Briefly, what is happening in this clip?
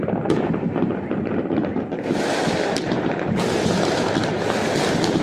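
Many fireworks going off across the city at once: a continuous rumble and crackle of far-off bangs.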